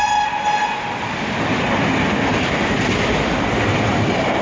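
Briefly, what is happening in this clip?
A train horn.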